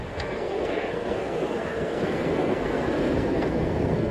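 Ocean surf surging and washing over the rocks, a steady rushing wash that slowly swells louder.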